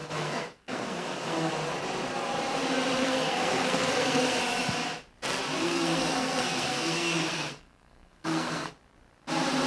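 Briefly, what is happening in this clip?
Several IAME X30 125 cc two-stroke kart engines running at race pace, their engine notes swelling and fading as the karts go through the corners.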